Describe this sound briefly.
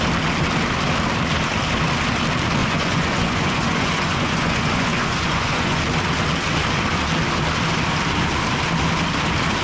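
Hail mixed with rain pelting a wooden deck and yard, a steady, dense patter that does not let up.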